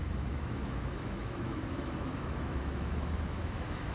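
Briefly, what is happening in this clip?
Steady low outdoor background rumble, with a few short sharp clicks.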